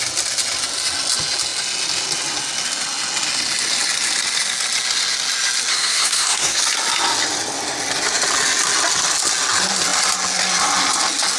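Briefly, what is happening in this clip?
Battery-powered Plarail toy trains running on blue plastic track: a small motor's steady whir with frequent light clicks and rattles of plastic wheels and cars over the track.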